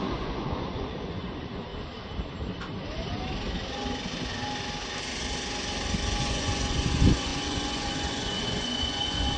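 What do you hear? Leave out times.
Class 465 Networker electric multiple unit accelerating away from the platform. Its traction motors give a whine of several tones that rises slowly in pitch over a rumble, with a few sharp thumps from the wheels and track along the way.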